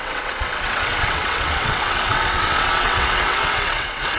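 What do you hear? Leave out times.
Motorcycle riding through city traffic: its engine runs under heavy wind rumble on the microphone that comes and goes with speed.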